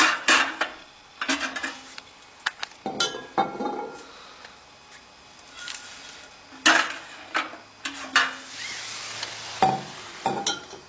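Glass wine bottles clinking and knocking against each other and a plastic crate as they are handled and set down: a string of about ten sharp clinks and knocks.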